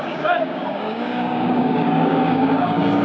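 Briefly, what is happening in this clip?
Autocross Spezial-Cross buggies with engines over 1800 cc racing on a dirt track, their engines repeatedly revving up and dropping away as they accelerate and shift through the corners.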